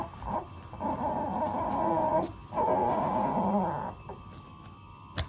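Young infant fussing during a nappy change: two drawn-out whiny cries in the first four seconds, then a few short, squeaky whimpers near the end.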